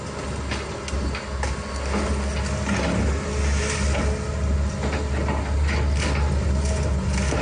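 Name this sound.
vehicle engine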